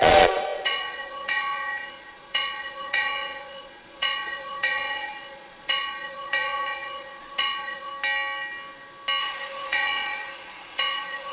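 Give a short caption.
Sierra Railway No. 3, a 4-6-0 steam locomotive, sounds a few short blasts on its steam whistle.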